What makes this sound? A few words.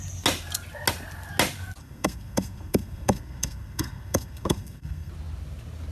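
machete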